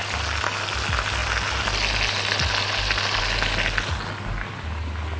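Butter sizzling and crackling in a metal pan around a browned whole chicken with onion and garlic, easing slightly near the end. A short sharp knock comes just before the end.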